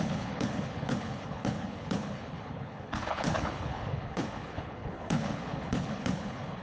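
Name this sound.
fireworks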